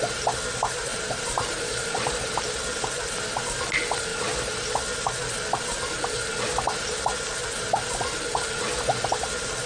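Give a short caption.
Faucet dripping.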